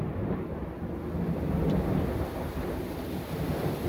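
Thunder rolling and rumbling through a heavy rain downpour. The deep rumble swells and fades unevenly while the rain hiss stays steady.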